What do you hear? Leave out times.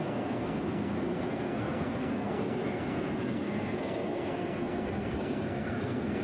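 Double-stack intermodal container train's well cars rolling past at close range: steady, loud noise of steel wheels running on the rails, with no pause or change.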